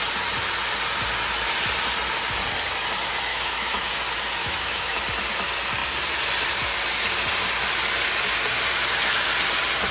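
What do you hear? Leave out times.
Pork pieces frying in hot vegetable oil in a pot on high heat: a steady sizzle as the meat browns.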